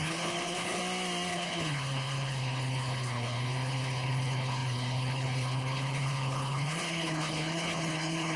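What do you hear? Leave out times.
Husqvarna 395 XP, a big 94 cc two-stroke chainsaw, running at full throttle as it cuts into a thick tree trunk.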